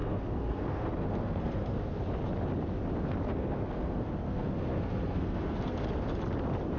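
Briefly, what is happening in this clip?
Steady wind rush buffeting an action camera's microphone on a moving motorcycle, with the motorcycle's engine and road noise running underneath at cruising speed.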